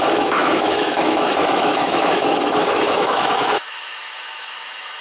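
Homemade pulse detonation engine running, a loud rapid stream of sharp pulses. About three and a half seconds in it stops abruptly, leaving only a faint hiss.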